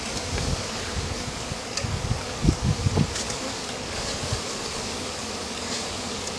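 Honey bees buzzing around an open hive box, a steady hum of many bees freshly shaken in from a package and agitated. A few soft low bumps near three seconds in.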